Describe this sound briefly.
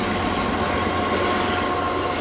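Canadian Pacific freight train's cars rolling past with a steady low rumble, wheels squealing at several steady high pitches that come and go over it.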